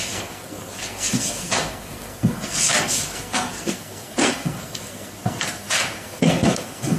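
Hand and fist thumps on a plasterboard sheet as it is tapped and pressed into the dabs of adhesive on the wall: scattered knocks, the loudest few near the end.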